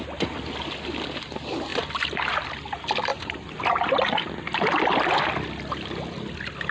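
Water splashing and dripping as a wet cast net is handled and lifted out of a pond, with many small clicks. It is loudest for a stretch from about three and a half to five seconds in.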